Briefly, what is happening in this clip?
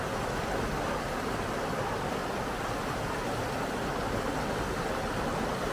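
Steady rushing of the River Affric's rapids tumbling over rocks in a gorge, an even, unbroken water noise.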